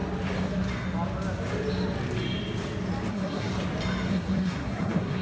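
People talking in the background over a steady low hum, with scattered short clicks and knocks.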